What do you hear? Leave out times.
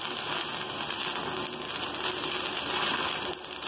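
Stick (SMAW) welding arc crackling and sputtering steadily as a rod electrode runs a bead joining thin 14-gauge square tube to thicker 3/16-inch flat bar.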